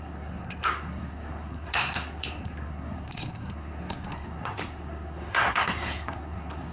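Scattered plastic clicks and knocks from a toy car being handled and set onto an orange plastic Hot Wheels track, with a quicker run of clicks about five seconds in.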